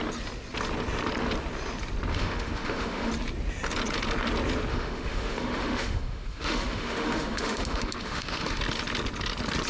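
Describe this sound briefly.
Mountain bike tyres rumbling and crunching over a gravel and dirt trail at speed, with wind buffeting the action-camera microphone.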